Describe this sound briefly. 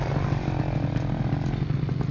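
Classic twinshock trials motorcycle engines running at low revs, steady and chugging.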